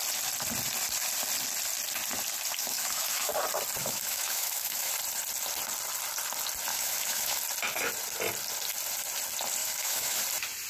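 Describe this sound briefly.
Hot oil sizzling in an iron kadai: cumin seeds and bay leaves frying lightly.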